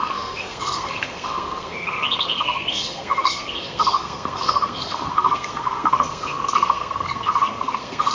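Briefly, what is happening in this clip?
Wild jungle birds calling.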